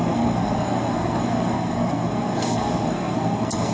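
Two faint clicks of the plastic action-camera casing being pressed and handled, one past the middle and one near the end, over a steady low hum.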